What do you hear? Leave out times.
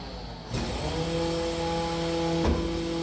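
Press-type rear-loader garbage truck running its compaction cycle: the engine and hydraulics rise and fall in pitch, with a few metallic clunks.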